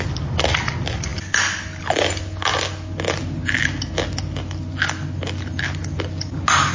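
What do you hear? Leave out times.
Chalk being bitten and chewed close to the microphone.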